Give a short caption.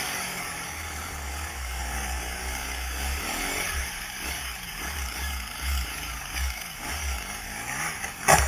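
Trail motorcycle engine running under way, revving up and easing off as it is ridden, heard from the rider's helmet camera with heavy low rumble.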